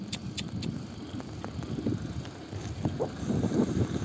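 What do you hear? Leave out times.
Wind rumbling on the microphone of a moving bicycle, swelling and fading in gusts.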